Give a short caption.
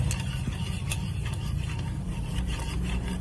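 Wire whisk beating thin gram-flour and yogurt batter in a ceramic bowl: a steady wet swishing with scattered sharp clicks as the wires strike the bowl.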